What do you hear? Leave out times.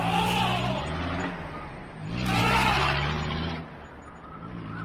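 Domestic cat meowing: a run of short, higher mews.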